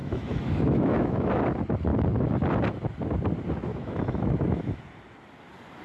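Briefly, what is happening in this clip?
Wind buffeting the microphone in repeated loud gusts, over a steady rush of small surf breaking on a sandy beach.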